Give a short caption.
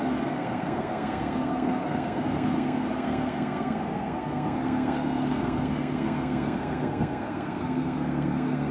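Low, steady drone of a ship's engine across the water, with a low hum that comes and goes over a haze of wind and water noise.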